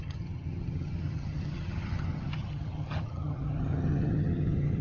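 Motor vehicle engine running close by with a steady low hum that grows louder about three seconds in, with a couple of light handling clicks.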